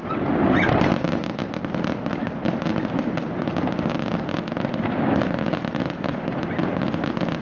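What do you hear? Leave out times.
Aerial fireworks display.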